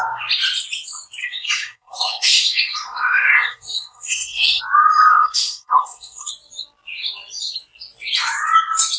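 Newborn chicks peeping in short, high, repeated chirps as they feed, with a few longer, lower calls from the mother hen among them.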